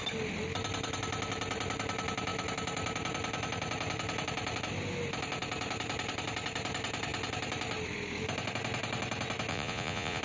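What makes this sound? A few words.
hydraulic breaker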